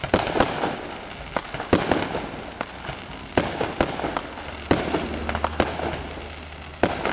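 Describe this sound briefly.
Fireworks display: aerial shells bursting one after another in an irregular stream of sharp bangs, often several in quick succession, with crackling between them.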